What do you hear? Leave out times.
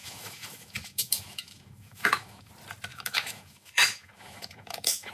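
Irregular sharp clicks and light knocks of an H4 halogen bulb and a Porsche 968 headlight reflector being handled and fitted together, about a dozen spread out with quiet gaps.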